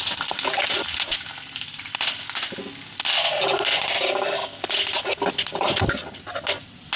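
Cucumber seeds frying in hot ghee in an aluminium kadai, sizzling and crackling, while a steel spoon stirs them and knocks and scrapes against the pan in irregular sharp clicks.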